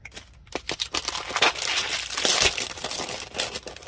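Clear plastic wrapping crinkling as a wrapped plastic case of wax seal beads is lifted and handled, starting about half a second in and busiest around the middle.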